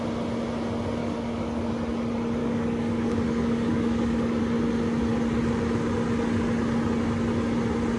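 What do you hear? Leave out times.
Hinode flat-bed grain dryer running just after ignition: its burner and blower fan make a steady hum with a strong low tone under a rushing roar.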